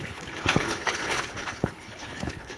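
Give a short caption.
Bicycle rattling and clicking as it rolls over interlocking brick paving: irregular light clicks and knocks.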